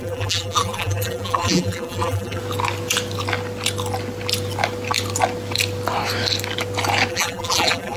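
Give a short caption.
Close-miked eating sounds: many short clicks and crackles of sea snail shells being handled and pulled apart by hand, with chewing. A steady low electrical hum runs underneath.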